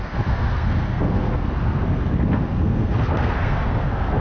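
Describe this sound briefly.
Wind buffeting the microphone of a camera on a moving bicycle, a steady low rumble, with passing city traffic underneath.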